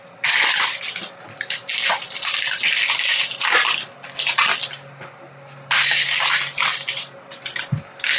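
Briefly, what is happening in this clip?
Baseball card pack wrappers being torn open and crinkled by hand, in a string of crackling bursts with short pauses between them.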